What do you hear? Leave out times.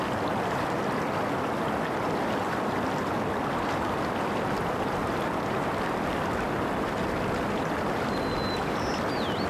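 Mountain creek water running steadily.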